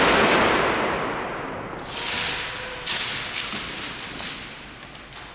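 A sudden loud crack-like hit that fades away over about two seconds. Then a rustle and a sharp click, followed by a scatter of light taps as a bundle of loose sheets of paper is flung into the air and lands on the stage floor.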